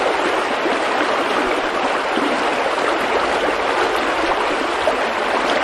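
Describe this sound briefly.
Small stream pouring over rocks in a little cascade: a steady rush of splashing water.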